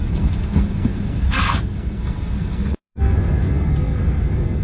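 Steady low rumble of a Boeing 737-800 cabin's air system with the aircraft on the ground. A short hiss comes about one and a half seconds in, and the sound cuts out for an instant about three seconds in before the same rumble resumes.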